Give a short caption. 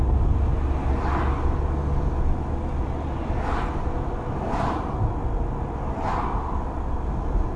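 Steady low rumble of a Mercedes-Benz car driving slowly through city streets, heard from inside the cabin.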